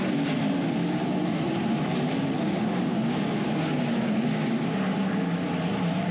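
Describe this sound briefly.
A pack of non-wing sprint cars racing on a dirt oval, their V8 engines running hard at close range in a loud, dense, wavering drone.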